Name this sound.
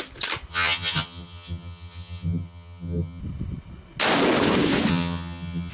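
rifle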